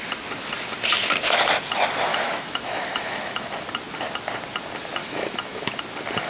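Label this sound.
clock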